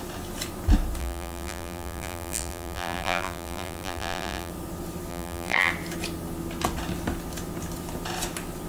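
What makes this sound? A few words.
plastic wrap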